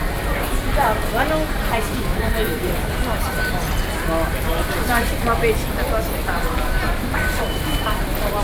Taipei Main Station, Taiwan - Soundwalk
Taipei Main Station underground shopping street, from MRT station to underground shopping street, Sony PCM D50 + Soundman OKM II, Best with Headphone( SoundMap20130616- 1)
中正區 (Zhongzheng), 台北市 (Taipei City), 中華民國, 16 June 2013, ~16:00